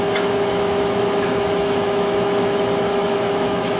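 Steady electric hum of capsule-filling machinery running, with two level tones held throughout, and a couple of faint clicks as the metal capsule rings are handled.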